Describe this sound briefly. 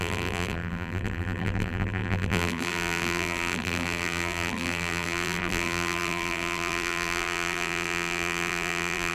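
Sand-dune quad (ATV) engine heard from on board, running at low, uneven revs.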